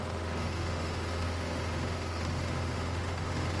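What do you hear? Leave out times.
Swamprunner longtail mud motor on a jon boat running steadily while the boat is under way. The engine note shifts pitch a couple of times as the throttle changes.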